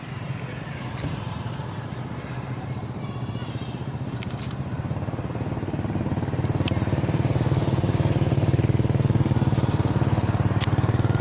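A motor vehicle's engine running steadily, growing louder about halfway through and dropping off at the very end, with a few faint clicks over it.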